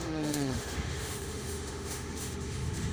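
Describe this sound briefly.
Steady low hum of the fishing boat's engine idling.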